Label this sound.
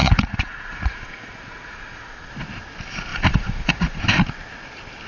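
wind noise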